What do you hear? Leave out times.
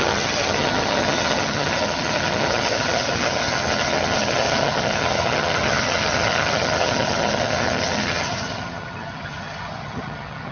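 Norfolk Southern GP33ECO diesel locomotive running as it moves along the track with flat cars, engine drone mixed with wheel noise on the rails.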